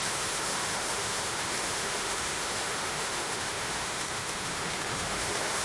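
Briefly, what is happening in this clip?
Heavy rain pouring down in a severe thunderstorm.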